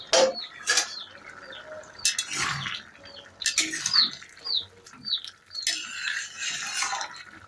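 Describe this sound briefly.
A steel spatula clinking and scraping against an aluminium kadai as thick chickpea curry is stirred.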